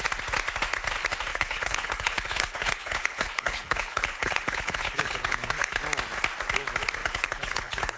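Studio audience applauding, a dense, steady patter of many hands clapping.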